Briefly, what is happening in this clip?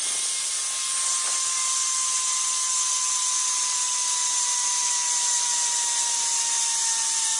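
Zipline trolley's pulley wheels running along the steel cable.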